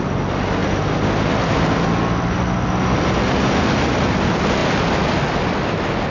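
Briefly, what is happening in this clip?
KTM Duke motorcycle engine running while riding, its pitch rising and falling with the throttle, under a steady rush of wind noise on the rider's microphone.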